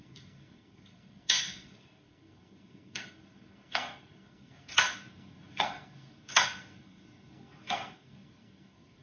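Tranquilizer dart rifle being handled: about seven sharp clicks from its mechanism, irregularly spaced, the loudest about one and a half seconds in.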